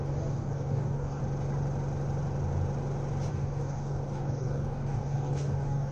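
Alexander Dennis Enviro 200 bus's diesel engine running steadily, a constant low drone that holds one pitch without revving.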